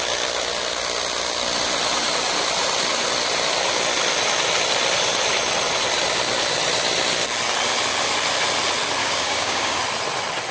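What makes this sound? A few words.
drill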